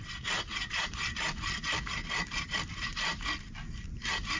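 Sven folding bow saw cutting through firewood by hand, in quick, even back-and-forth strokes of about two a second.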